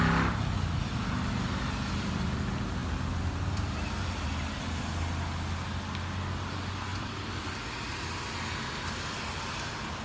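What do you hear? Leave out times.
Engine running with a steady low rumble.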